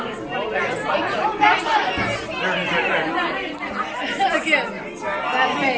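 Many people chattering at once: overlapping, indistinct voices with no single clear speaker.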